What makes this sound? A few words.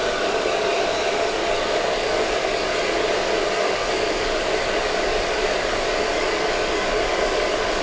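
heater fan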